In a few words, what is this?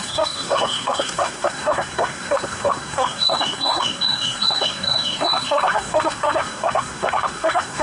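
guinea pig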